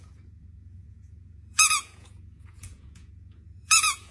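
Boxer dog giving short, high-pitched squeaky whines: two brief wavering cries about two seconds apart.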